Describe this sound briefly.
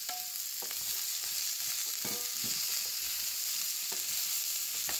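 Diced beetroot frying with onions in hot oil in a stainless-steel saucepan: a steady sizzle with stirring.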